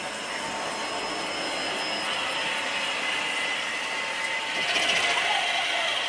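Translohr rubber-tyred tram running: a steady mechanical whine with a rushing rolling noise, getting louder about four and a half seconds in.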